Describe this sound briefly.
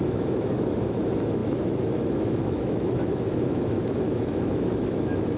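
Cabin noise of an Embraer 190 on its takeoff roll.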